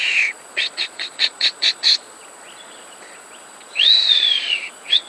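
A person whistling an imitation of a hawk's call, twice. Each time comes a long descending whistle, then a run of short, sharp whistles.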